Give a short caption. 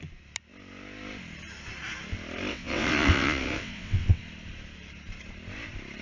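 Dirt bike engine revving up and falling back again and again as it is ridden hard, with scattered clattering knocks throughout.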